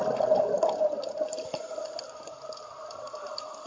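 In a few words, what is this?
scuba bubbles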